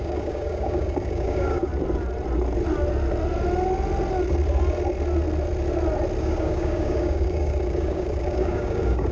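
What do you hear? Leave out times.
Ural sidecar motorcycle's flat-twin boxer engine running under way, its pitch rising and falling several times as it speeds up and slows down.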